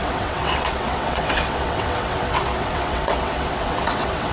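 Scattered light plastic clicks and taps as a rugged plastic phone case is worked out of its belt-clip holster, the sharpest click about three seconds in, over a steady low hum.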